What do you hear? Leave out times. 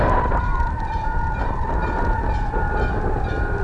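Wind rushing over the microphone of a kite-borne camera.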